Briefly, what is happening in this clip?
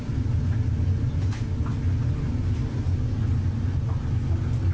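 Deep-fryer station: a steady low machine hum over the sizzle of oil frying chicken, with a few metal clicks as a wire skimmer and mesh basket lift fried chicken pieces out of the oil.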